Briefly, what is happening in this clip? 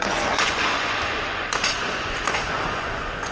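Ice hockey skate blades scraping and carving on the ice in repeated swishing strides, with many sharp clacks of stick and pucks throughout.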